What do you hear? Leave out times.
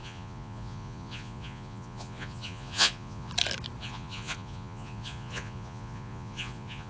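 Dog chewing a raw chicken leg quarter: wet gnawing with scattered sharp cracks and crunches of bone.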